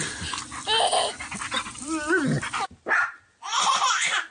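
A small black puppy yaps in two short bursts, about three and four seconds in. Before that a young child's voice is heard.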